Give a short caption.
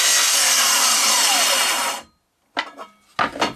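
Small table saw starting up with a rising whine.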